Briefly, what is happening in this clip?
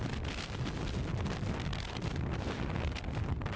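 Loud, gusting wind buffeting the microphone of a camera carried by a moving horse rider.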